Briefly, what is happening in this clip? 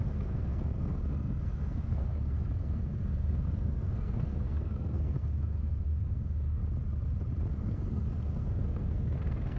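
Single-seat turbine-powered experimental helicopter, an Eagle R&D design, in cruise flight, heard from its cockpit: a steady, unchanging mix of rotor and turbine engine noise.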